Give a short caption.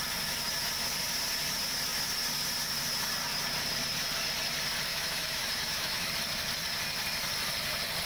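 Large band saw mill running and ripping a wooden plank lengthwise, a steady high-pitched whine over the machine's constant running noise.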